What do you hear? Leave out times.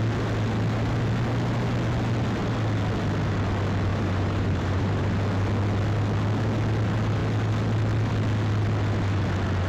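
Motor and propeller of a remote-control Cessna model in flight, picked up by the tiny onboard camera's microphone: a loud, overloaded drone with rushing wind.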